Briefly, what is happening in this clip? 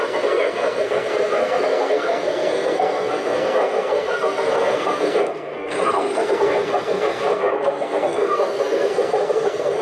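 Kabolite K970 RC excavator's built-in sound system playing a simulated excavator engine with track clatter while the model drives on its metal tracks: a steady, dense rattling run.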